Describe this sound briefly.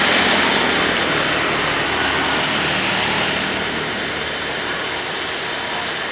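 Jet engines of a Lion Air Airbus A330 taxiing.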